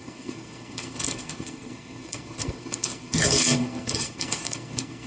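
Light handling clicks and ticks of small parts and tools at a soldering bench: a solder spool, a resistor and the soldering iron being picked up. There is a louder scraping rustle about three and a half seconds in.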